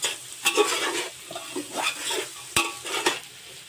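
Metal spoon scraping and knocking against an aluminium pot as diced carrots, beans and onions are stir-fried in oil, with a steady sizzle under the irregular strokes. There is a sharp knock almost three seconds in, and near the end the scraping stops, leaving the sizzle alone.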